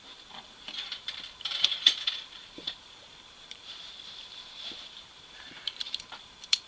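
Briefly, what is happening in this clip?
Scattered light clicks and small knocks from a Colt 1860 Army cap-and-ball revolver being handled as lead balls are loaded into its cylinder chambers.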